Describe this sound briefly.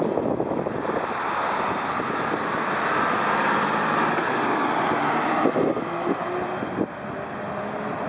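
Street traffic on a multi-lane road: a steady rush of vehicles and tyres, with an engine note rising slowly as a vehicle accelerates away.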